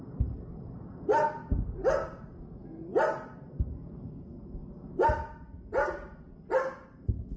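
A dog barking, six sharp barks in two groups of three, over a steady low rumble with a few dull low thumps.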